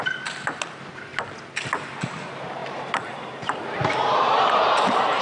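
Table tennis rally: the ball clicks sharply off the rackets and table in quick, irregular hits. Near the end, after the last hit, the crowd rises into cheers as the point is won.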